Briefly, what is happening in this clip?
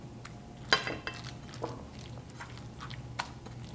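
Hands kneading and squishing minced raw beef with a wet seasoning sauce in a pan: faint, soft squelching and crackling.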